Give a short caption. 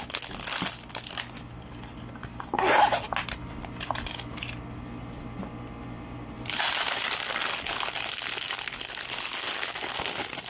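Thin plastic packaging crinkling and rustling as hands handle an iridescent plastic cosmetic pouch and a clear plastic bag of toy makeup.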